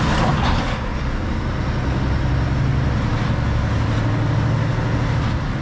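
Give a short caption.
Mercedes Actros truck's diesel engine running steadily on the road, with a constant rumble of tyre and road noise. A few brief whooshes of passing traffic rise and fade over it.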